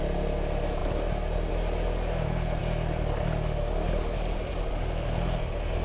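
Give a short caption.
KTM 390 Adventure's single-cylinder engine running steadily at low road speed on a rough dirt track.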